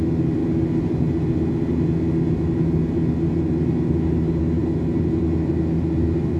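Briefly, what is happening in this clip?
Steady drone of a jet airliner's turbofan engines heard inside the cabin: a deep hum with several low, unchanging tones over a rushing noise.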